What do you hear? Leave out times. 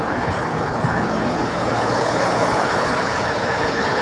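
Jet airliner engines on landing approach.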